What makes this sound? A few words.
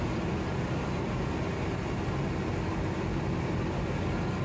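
construction machinery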